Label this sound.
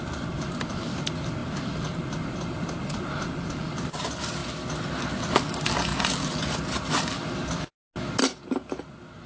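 drill press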